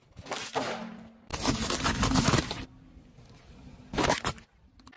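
A car tyre rolling onto a foil balloon, with a rustle and then a loud crackling burst lasting about a second as the balloon is crushed and split. About four seconds in, a short loud crunch as the tyre crushes a four-pack of plastic dessert cups.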